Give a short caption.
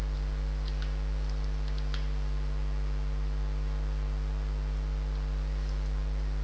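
Steady low electrical mains hum with its stacked overtones, with a few faint ticks.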